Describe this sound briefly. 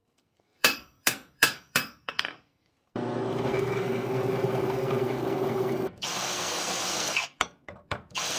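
A hand hammer striking a punch to put the pivot hole through a steel tong blank on the anvil.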